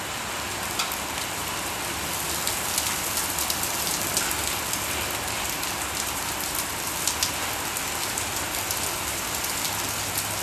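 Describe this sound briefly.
Heavy rain mixed with hail pouring onto a concrete driveway and shrubs, a steady hiss dotted with sharp ticks of impacts.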